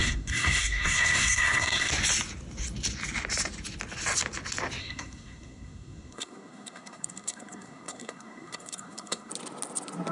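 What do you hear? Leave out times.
Paper being handled by hand.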